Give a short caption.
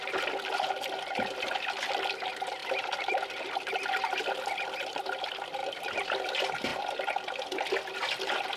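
Steady running water with splashing as a dog is washed by hand in a metal basin.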